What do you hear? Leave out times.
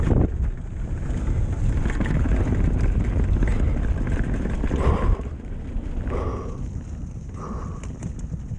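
Wind buffeting the microphone and the rattle and tyre noise of a retro downhill mountain bike riding fast over a leaf-covered dirt trail, with many small knocks from the bumps.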